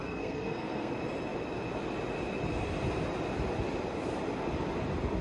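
R142 subway train pulling out of the station and running away down the tunnel: a steady heavy rumble of wheels on rail, with a thin high whine that fades over the first few seconds.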